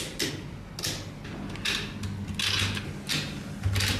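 Wooden date drums of a ROKR 'Time Engine' desk calendar being turned by hand, giving irregular wooden clicks and clatters as the rings move, with the busiest run of clicks a little past the middle.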